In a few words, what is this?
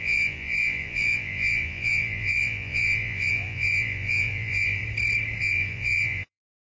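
insect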